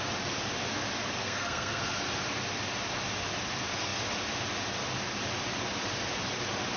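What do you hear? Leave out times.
Steady, unchanging rushing noise of running water.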